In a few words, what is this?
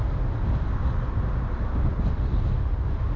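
car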